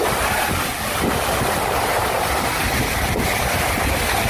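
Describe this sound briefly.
Wind buffeting the microphone in low, gusty rumbles over the steady wash of small waves on the beach.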